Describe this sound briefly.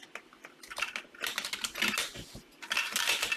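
Plastic LEGO Mindstorms parts clicking and rattling in quick, irregular runs as the robot's head is handled and fitted onto its body.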